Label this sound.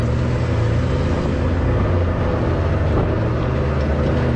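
UTV engine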